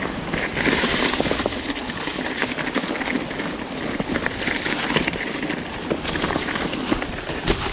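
Mountain bike riding over rocky, leaf-covered singletrack: a continuous rush of tyre and wind noise, broken by frequent clicks, knocks and rattles from the bike on the rough ground.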